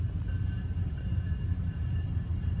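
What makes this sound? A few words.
vehicle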